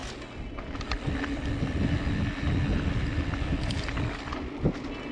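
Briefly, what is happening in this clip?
Mountain bike riding over a dirt trail: wind rushing over the microphone and a steady low rumble from the tyres and frame, with scattered sharp knocks and rattles from rough ground.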